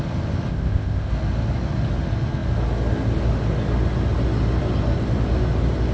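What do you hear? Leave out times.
Propeller aircraft engine running at low power during taxi, heard from inside the cabin.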